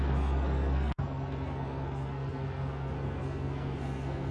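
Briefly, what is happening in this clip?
Café room tone with a loud, steady low hum.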